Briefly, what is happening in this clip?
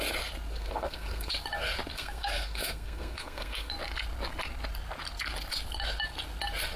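Close-miked eating sounds: chewing mouthfuls of rice with many small wet mouth clicks, and chopsticks clicking against a glass bowl, over a steady low hum.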